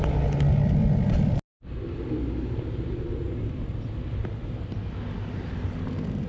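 Road traffic rumble with a motorcycle engine running close by. It cuts out abruptly about one and a half seconds in, then a steadier, quieter traffic rumble follows.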